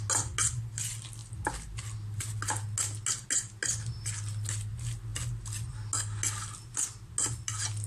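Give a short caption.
Metal fork clinking and scraping against a ceramic plate while mixing raw shrimp with egg and flour batter.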